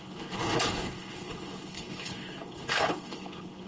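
Kitchen handling noises from a plastic leftovers container being picked up and opened: a short click, a scrape about half a second in, and a sharp clack about three seconds in, over a faint steady hum.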